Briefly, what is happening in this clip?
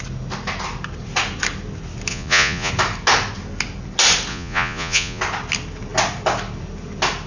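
Quick irregular clicks and taps of small repair tools against a smartphone's plastic parts and the bench, over a steady electrical hum.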